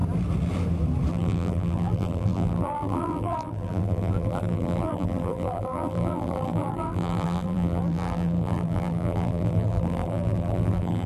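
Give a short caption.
Several banger racing cars' engines running and revving together as they race round the track, a dense steady drone whose pitch rises and falls.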